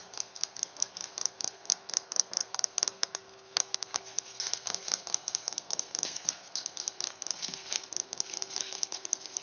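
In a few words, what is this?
puppy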